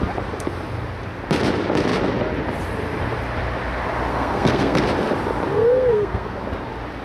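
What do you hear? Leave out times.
Fireworks display.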